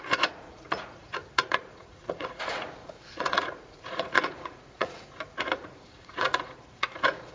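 Two channel-lock pliers tightening a nut and lock washer on a bolt: irregular metal clicks and short scrapes as the jaws grip, turn and reset on the nut.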